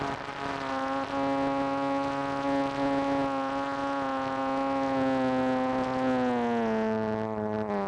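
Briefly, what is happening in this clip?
Electric motor and propeller of an RC airplane in flight.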